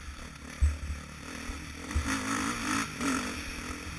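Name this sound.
dirt bike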